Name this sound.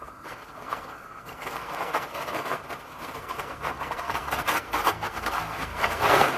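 plastic film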